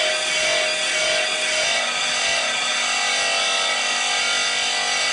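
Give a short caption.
A steel sheep-shearing comb being ground against the spinning abrasive disc of a shearing-comb grinder: a loud, steady, unbroken grinding.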